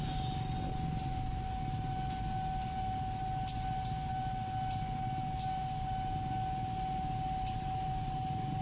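Street traffic waiting at a closed railway level crossing: motorbike and bajaj engines idling as a steady low hum, with a steady high tone throughout and scattered light clicks.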